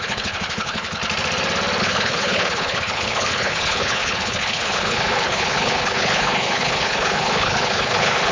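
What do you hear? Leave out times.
A 1981 Toro Whirlwind push mower's small engine runs on propane fed through a modified torch. It speeds up in two steps.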